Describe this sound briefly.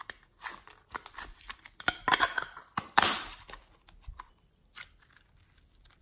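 Close-up handling of slime and clay.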